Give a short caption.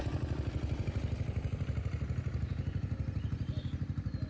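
A small-engined motor vehicle passing by.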